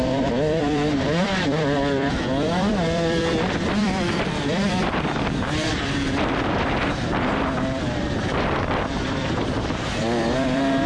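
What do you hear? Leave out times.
Dirt bike engine running hard.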